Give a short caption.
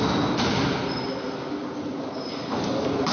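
Indoor volleyball play echoing in a gym hall.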